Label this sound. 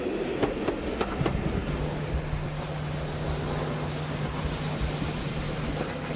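steam train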